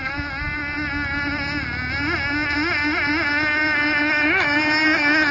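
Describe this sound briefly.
Small 2.5 cc nitro glow engine of a radio-controlled boat running at speed.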